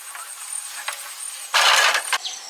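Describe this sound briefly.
Insects chirring steadily and high-pitched.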